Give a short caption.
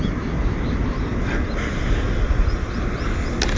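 Outdoor ambience dominated by wind on the microphone, a steady low rumble, with a few sharp clicks.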